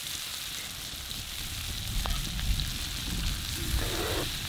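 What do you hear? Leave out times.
Salmon steaks sizzling in butter in a tawa over a wood fire, with a few light clicks of a metal spatula against the pan.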